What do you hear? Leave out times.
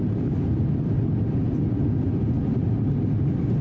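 Steady cabin roar of an Airbus A350-900 climbing after takeoff: its Rolls-Royce Trent XWB engines and the rushing airflow heard from a window seat.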